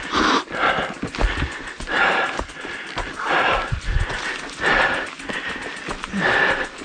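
A person breathing hard and rhythmically from exertion, with about six loud, rasping breaths roughly every second and a bit.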